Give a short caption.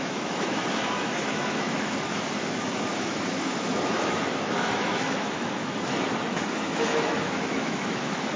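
Steady industrial din of a robotic welding cell's shop floor, starting abruptly and holding level.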